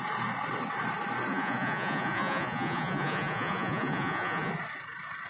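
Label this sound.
concrete mixer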